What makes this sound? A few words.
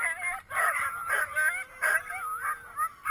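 sled dogs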